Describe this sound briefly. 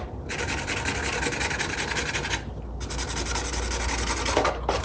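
Felt-tip marker scribbling back and forth on brown paper over cardboard, colouring in a small area, with a few brief pauses where the pen lifts.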